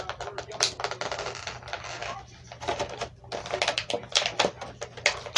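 Plastic action-figure packaging being handled during unboxing: a dense, irregular run of crinkling and sharp clicks.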